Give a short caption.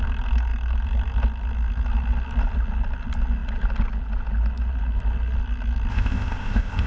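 Mountain bike ridden down a dirt singletrack, heard from an on-board camera: a steady low rumble of tyres and wind on the microphone, with scattered sharp clicks and rattles from the bike.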